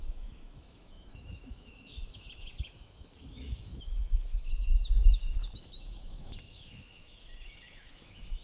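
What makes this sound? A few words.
songbird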